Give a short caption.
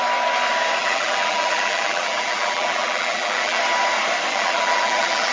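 Handheld hair dryer blowing without a break: a steady rush of air with a thin steady whine from its motor, drying a crackle glaze paint coat so the cracks form.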